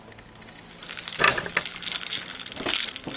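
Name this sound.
clattering objects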